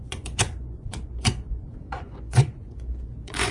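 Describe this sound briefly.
Mini neodymium magnetic balls clicking and clattering as they are handled and snapped together, with a few longer scraping rasps as a plastic card is pushed across the block of balls.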